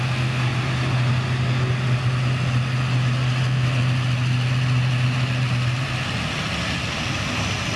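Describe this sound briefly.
Twin turboprop engines of an ATR 72-600 at takeoff power during its takeoff run: a loud, steady roar.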